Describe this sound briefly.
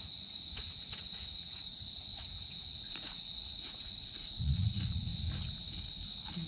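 Insects chirring in one steady, unbroken high-pitched drone.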